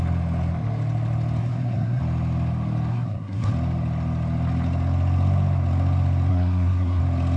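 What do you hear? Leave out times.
JCB Mini CX compact backhoe loader's diesel engine running steadily as the machine is driven and its loader and backhoe are worked. The engine note dips and shifts a few times, and there are a few short clicks and clanks.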